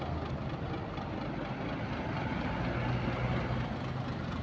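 Intercity coach bus's diesel engine running with a steady low hum as the bus moves off.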